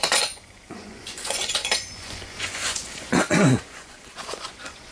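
Small metal clicks and clinks of a halogen headlight bulb being pushed and turned against the metal socket of a Honda 250SX headlight, the loudest cluster about three and a half seconds in. The replacement bulb is too big to seat.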